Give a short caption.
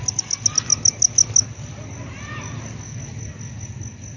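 Insects trilling in the grass: a steady, high, continuous buzz.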